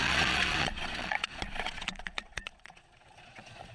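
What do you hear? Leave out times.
Side-by-side UTV engine revving hard under load on a steep dirt hill climb, its pitch wavering up and down.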